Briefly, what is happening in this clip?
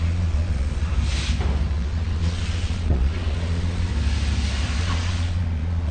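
A 2012 Ford F-150's 5.0-litre V8 idling steadily.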